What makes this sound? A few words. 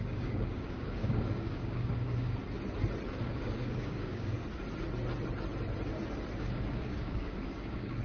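wind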